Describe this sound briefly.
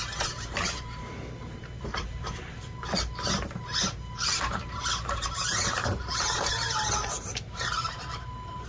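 Axial SCX24 Deadbolt 1/24-scale RC crawler working its way over rough obstacles: its tyres and chassis scrape and rasp in short, irregular bursts with small clicks, over a faint steady high whine.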